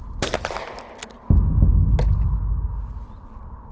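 Inside a skeet trap house, the throwing machine releases a clay target with a sharp clack, and about a second later a shotgun shot arrives as a muffled, low boom that dies away over a couple of seconds.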